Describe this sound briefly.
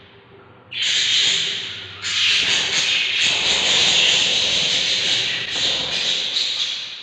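Budgie chicks in the nest box giving raspy, hissing begging calls in three long stretches.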